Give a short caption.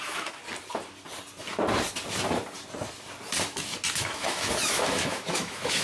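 Beagle biting, pawing and wrestling a giant inflatable vinyl rubber duck: the vinyl squeaks over and over as it rubs.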